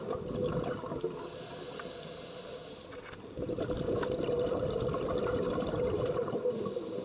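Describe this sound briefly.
Scuba diver breathing through a regulator underwater.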